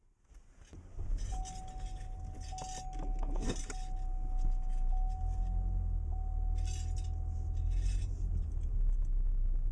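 Car cabin: the engine starts about half a second in and runs with a low rumble, while keys jangle in short bursts. A thin steady high tone sounds through most of it, with a few clicks near the middle.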